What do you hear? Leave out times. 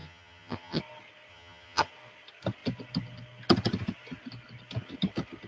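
Typing on a computer keyboard in irregular runs of keystrokes.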